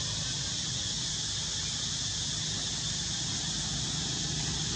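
Steady outdoor background noise: a constant high-pitched hiss with a low hum beneath it, unchanging and without distinct events.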